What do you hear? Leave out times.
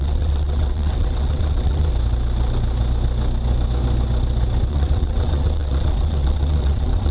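Small airplane's engine running steadily at low power during taxi, with propeller and wind noise.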